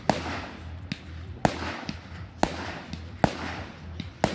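Aerial firework shells bursting overhead: about six sharp bangs, roughly one a second, some louder than others, each trailing off in a fading hiss.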